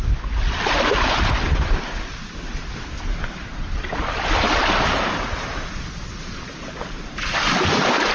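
Small waves washing up on a sandy beach, three gentle swells of surf a few seconds apart, the last the loudest.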